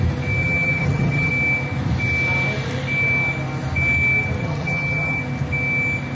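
Warning beeper of a shipyard boat travel lift sounding steadily while the lift works, about one high beep a second, over the continuous low hum of its running engine.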